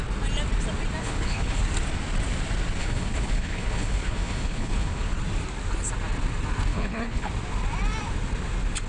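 Steady rumble of a vehicle driving over desert sand, heard from inside the cabin: engine and tyre noise, loud and unbroken, with faint voices over it.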